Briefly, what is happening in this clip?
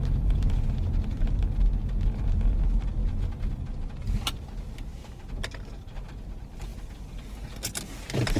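Car driving, a steady low rumble of engine and road.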